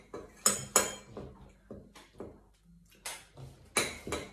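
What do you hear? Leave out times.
Dishes and cutlery clinking and clattering: about a dozen sharp, irregular knocks, each with a short ring.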